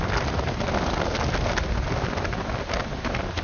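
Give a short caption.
Rain falling during a thunderstorm, with many scattered drops ticking close by over a low, steady rumble.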